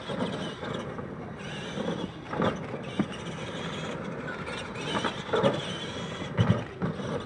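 Electric RC monster trucks of the Clod Buster type racing on dirt, their motors and gearboxes whining and wavering in pitch as the drivers work the throttle.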